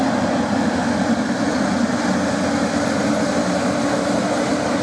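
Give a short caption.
A heavy machine's engine running steadily with a constant low hum, without distinct knocks or crashes.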